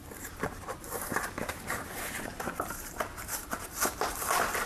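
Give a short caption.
Paperboard MRE entree carton being pried open by hand.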